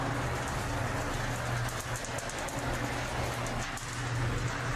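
Homemade half-yard cement mixer running: the steel drum turning on its support wheels, driven by a motor through belts and stepped pulleys. It makes a steady hum under a fast, even rattle.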